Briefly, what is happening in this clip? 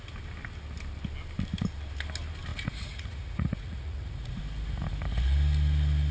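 Jeep engine running at low revs as it crawls over brush.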